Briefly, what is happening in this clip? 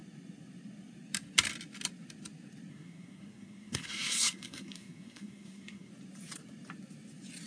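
A plastic CD jewel case and its paper booklet being handled.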